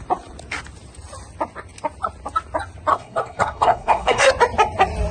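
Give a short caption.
Roosters clucking and calling.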